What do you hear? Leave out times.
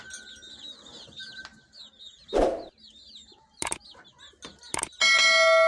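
Birds chirping with short, high calls that go on throughout.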